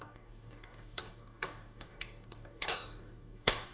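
A spoon stirring melted butter and garlic powder in a glass measuring cup: light, irregular clinks and taps of the spoon against the glass, with one louder knock near the end.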